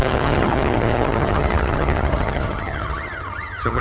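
Soundtrack of a promotional video: a loud, dense mix fades away over the first couple of seconds, and an emergency-vehicle siren sweeps quickly up and down near the end, about two sweeps a second.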